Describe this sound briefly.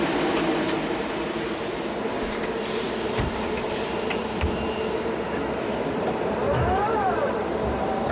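Lithium-ion electric forklift running: a steady electric motor whine throughout.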